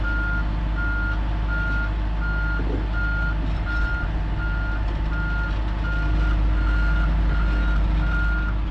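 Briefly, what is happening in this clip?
Diesel engine of a Hitachi Zaxis forestry machine running as it tracks up onto a lowbed trailer.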